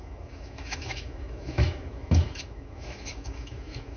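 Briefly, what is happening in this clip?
Clicking and rattling of the speaker's hard plastic housing and internal parts under the hands during disassembly.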